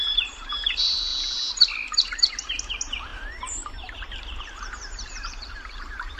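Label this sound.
songbird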